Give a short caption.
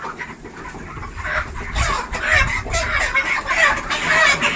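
A large flock of white broiler chickens calling all at once, many birds overlapping in a continuous chatter.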